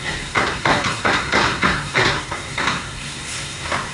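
Wooden spatula scraping and knocking against a stainless steel skillet as crumbled tofu is stirred, a quick run of strokes several a second that thins out near the end.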